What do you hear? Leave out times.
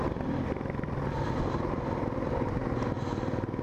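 Single-cylinder dual-sport motorcycle engine pulling up a rocky dirt climb, the throttle rising and falling, with clatter from the bike over the rocks.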